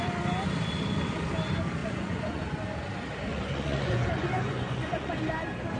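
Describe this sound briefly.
Steady road and traffic noise heard from a moving motor scooter, with the riders' voices now and then over it.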